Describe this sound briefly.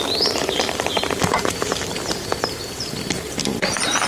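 Wild birds calling, several short whistled phrases, with scattered sharp clicks and knocks close by.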